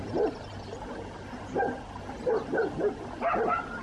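A dog barking and yipping at irregular intervals, in short calls.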